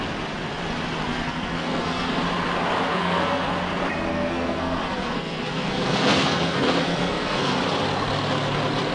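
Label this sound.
vehicle engine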